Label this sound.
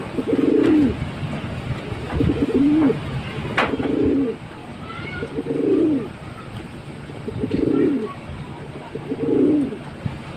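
pigeon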